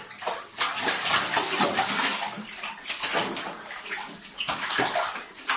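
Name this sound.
cat splashing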